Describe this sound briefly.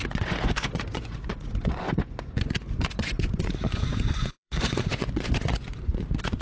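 A long-handled tool jabbing and prying at the rotted marine plywood core of a boat transom.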